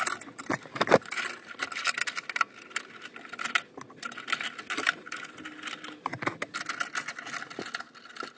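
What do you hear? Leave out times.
Hands handling insulated electrical wires in a breaker panel: irregular rustling, scraping and light clicking of wire and plastic.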